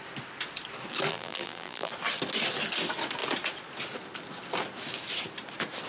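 Taped cardboard box being opened by hand: an irregular run of sharp crackles, scrapes and knocks as the packing tape is cut and the flaps are pulled back, ending as a white foam sheet inside is handled.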